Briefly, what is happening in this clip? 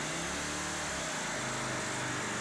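A 5¾ hp Briggs & Stratton four-stroke lawnmower engine, converted into a homemade outboard motor, running steadily and loudly close up. Its pitch shifts slightly a couple of times.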